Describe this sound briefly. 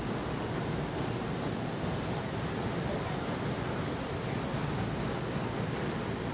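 Niagara Falls roaring: a loud, steady rush of falling water pounding onto the rocks at its base.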